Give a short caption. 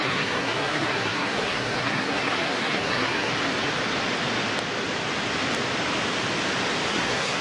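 Steady, even rushing of fast-flowing water, unchanging throughout.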